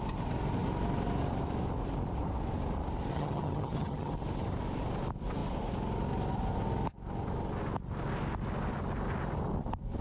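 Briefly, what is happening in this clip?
Sprint go-kart engine running at speed, its pitch rising and falling with the throttle, under heavy wind noise on the microphone. The sound cuts out briefly many times.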